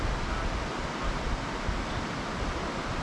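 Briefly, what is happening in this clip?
Wind buffeting the microphone.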